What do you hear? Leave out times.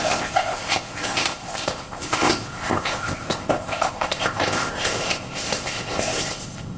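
A paper bag of self-rising flour rustling and crinkling while a metal measuring cup scoops flour and knocks against a glass mixing bowl.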